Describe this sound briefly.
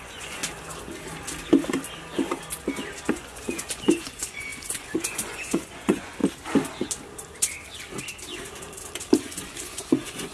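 Wet slaps and squelches of hands working herb-butter paste under the skin of a raw whole bird in a steel basin.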